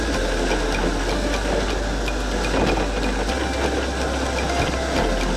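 Onboard sound of a Kyosho Trail King 1/12-scale RC tracked vehicle driving over snow: its small electric motor, gearbox and rubber tracks running with a steady mechanical noise.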